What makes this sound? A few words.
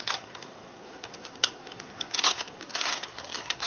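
puzzle cube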